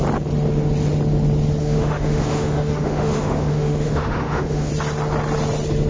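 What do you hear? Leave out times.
Outboard motor driving an inflatable boat at a steady speed over choppy water.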